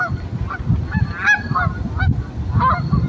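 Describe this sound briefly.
A flock of Canada geese honking, many short calls overlapping almost without a break.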